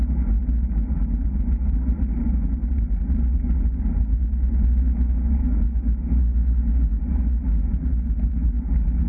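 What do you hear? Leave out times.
Steady wind noise rushing over the microphone of a camera riding on a racing bicycle at speed: a constant deep rumble.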